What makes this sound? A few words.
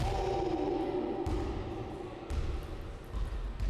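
basketball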